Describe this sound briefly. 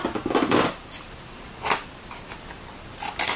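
Scissors snipping a corner off white cardstock, with handling rustles of the card and metal die: a few short, separate cuts.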